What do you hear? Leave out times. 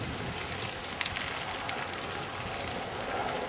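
Brush fire crackling: a dense patter of small pops over a steady hiss.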